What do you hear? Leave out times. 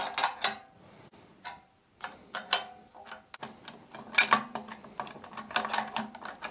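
Steel clamps and aluminium workpieces being handled on a cast-iron drill press table: irregular metallic clicks, clinks and knocks as the clamping setup is loosened and taken apart.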